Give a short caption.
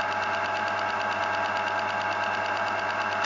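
Homemade metal lathe running steadily under power, its motor and gear train giving a constant mechanical whir with several steady tones.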